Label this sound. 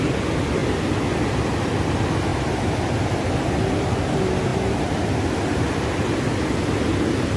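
river rapids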